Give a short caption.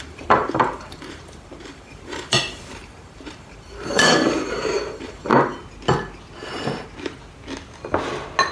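Eating by hand: chewing and crunching crispy fried dried fish and chicharon, with plates and dishes clinking and knocking on the table.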